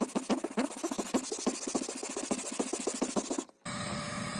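Teak trim being hand-sanded with 80-grit sandpaper on a sanding block: quick back-and-forth scratching strokes, several a second. The sanding cuts off about three-quarters of the way through and a steady faint hiss follows.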